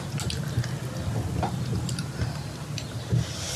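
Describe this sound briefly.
Fingers mixing food on a metal plate: faint scattered clicks, rubs and squishes.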